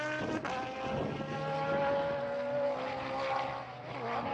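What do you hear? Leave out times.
Race car powered by a Suzuki Hayabusa motorcycle engine, accelerating hard through the gears.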